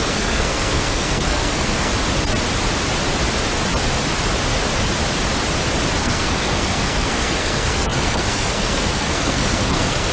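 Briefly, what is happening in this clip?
Steady pink-noise hiss, even from low rumble to high hiss and unchanging throughout: the carrier of a 'morphic field' audio track.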